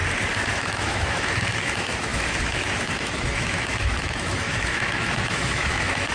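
HO-gauge model electric train running over a model girder bridge: a steady rolling hiss of metal wheels on rail with many light clicks, and a low thump just at the start.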